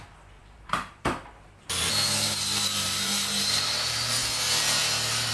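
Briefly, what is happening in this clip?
A few light knocks as the plywood sheet is handled.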